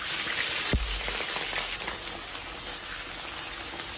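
Sliced onion, ginger and scallion dropped into hot oil in a wok, setting off a sudden loud sizzle that holds steady as they fry. A single knock sounds about a second in.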